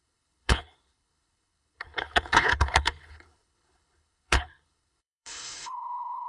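Sharp, loud clanks: one on its own, a rapid cluster a second later, then one more. Then a short burst of TV static gives way to a steady test-pattern beep, the tone that goes with colour bars.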